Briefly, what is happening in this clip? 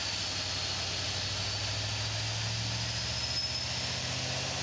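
Supercharged Ford 4.6-litre three-valve V8 of a ProCharger-equipped Roush Stage 2 Mustang idling steadily, under a loud steady hiss.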